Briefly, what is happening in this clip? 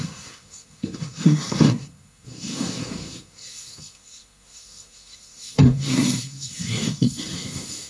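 German M40/M42 steel helmet, stripped to bare metal, handled and turned on an OSB board.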